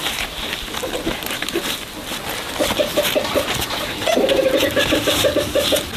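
Soft rustling and tapping of lavash flatbread sheets being folded over the rice. A bird calls in a rapid pulsed series twice: briefly about three seconds in, then longer and louder from about four to six seconds.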